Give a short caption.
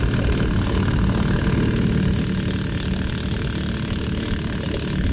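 Impact wrench driving the forcing bolt of a bearing press tool to push out a press-in front wheel bearing.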